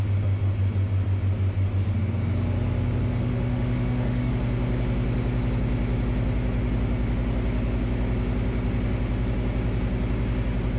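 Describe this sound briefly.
The engine and propeller of a Pipistrel Virus light aircraft drone steadily in flight, heard inside the cockpit. The engine is a Rotax 912-series flat-four.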